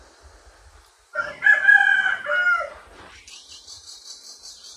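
A rooster crows once, a single call of under two seconds about a second in. A faint high, pulsing buzz follows.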